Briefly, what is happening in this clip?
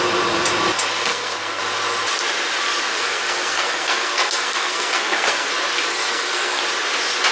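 Steady hum of bakery kitchen machinery and fans, which changes abruptly a couple of times, with scattered light clicks and knocks from work on the bench.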